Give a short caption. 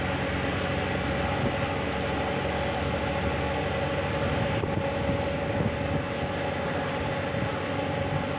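Engine and road noise from riding close behind a coach bus in traffic.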